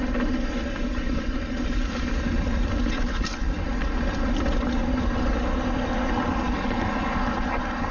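Wind buffeting the camera microphone and the knobby tyres of a Trek Roscoe 8 hardtail mountain bike rolling over a dry dirt trail, a steady rushing rumble. A few sharp clatters from the bike come about three seconds in and again later.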